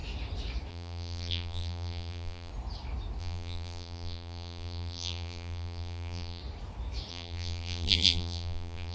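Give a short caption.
Small songbirds giving short, faint, repeated chirps throughout.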